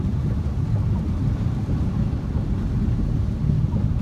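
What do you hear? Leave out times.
Steady low rumble inside a moving car's cabin as it drives through standing floodwater in rain, from the tyres running through water and the engine.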